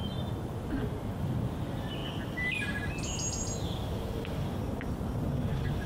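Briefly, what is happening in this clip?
Outdoor ambience: birds chirping and calling now and then over a steady low rumble.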